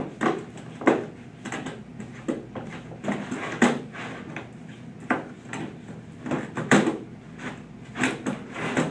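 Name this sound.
pet carrier door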